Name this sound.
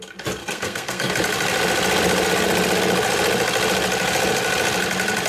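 sewing machine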